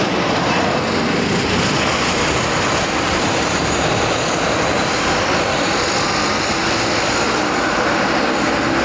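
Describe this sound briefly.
Boeing 737-300's CFM56 turbofans at takeoff power as the jet climbs away.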